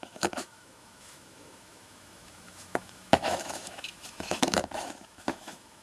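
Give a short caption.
Cardboard 2x2 coin holders rustling and crinkling as they are handled and shifted, in short irregular bursts.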